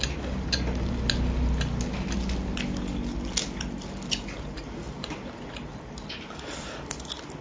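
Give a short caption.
Close-miked bites into crispy fried chicken, the breading crunching and crackling, with chewing between the bites.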